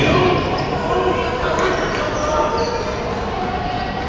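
Basketball bouncing on a hardwood court, with indistinct voices of players and spectators echoing around a gymnasium.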